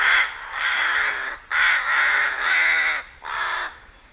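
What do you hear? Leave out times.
A flock of rooks cawing, many calls overlapping.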